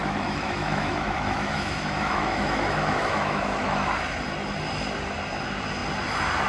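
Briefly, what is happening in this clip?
De Havilland Canada DHC-6 Twin Otter floatplane's two turboprop engines running steadily as it taxis on the water, propellers turning.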